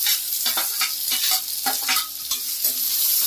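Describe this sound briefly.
Chopped onions and green chillies sizzling in hot mustard oil in a metal kadhai, with a steel ladle scraping and knocking against the pan as they are stirred.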